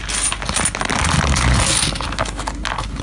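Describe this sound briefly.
A bag of gold-coloured 2-złoty coins jingling and clinking together as the clear plastic bag is handled, with a dense run of small metallic clicks.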